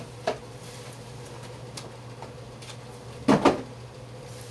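Two quick knocks close together about three and a half seconds in, with a softer click near the start, over a steady low electrical hum.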